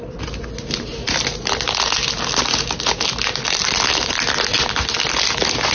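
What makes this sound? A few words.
card pack wrapper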